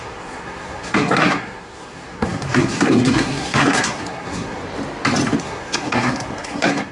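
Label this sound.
wooden slats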